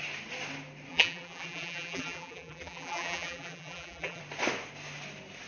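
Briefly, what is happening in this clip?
Plastic and foam packing wrap crinkling and tearing as it is pulled off a new bicycle's handlebar, in uneven bursts.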